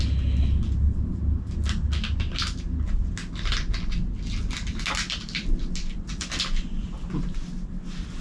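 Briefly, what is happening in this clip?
Handling noise from a rifle scope and its small fittings being worked by hand.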